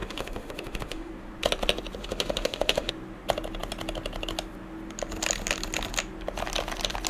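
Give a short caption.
Continuous fast typing on an HHKB Professional 2 keyboard with 45g Topre electrocapacitive switches (lubed sliders) and PBT keycaps: a dense stream of keystrokes with a few brief pauses.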